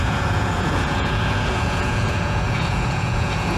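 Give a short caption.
Railway work train's engine running steadily, a constant hum that neither rises nor falls.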